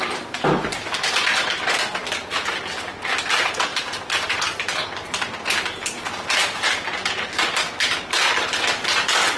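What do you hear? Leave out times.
Plastic packaging bags crinkling and rustling in the hands as they are torn open and parts are pulled out.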